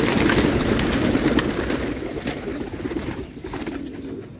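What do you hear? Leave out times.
A flock of domestic fancy pigeons cooing continuously in low, overlapping burbling calls.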